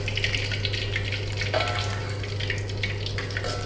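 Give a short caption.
Shallots, garlic and chilies frying in hot oil in a wok: an even, crackling sizzle over a steady low hum.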